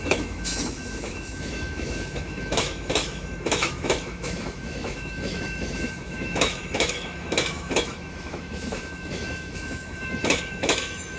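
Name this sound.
passenger train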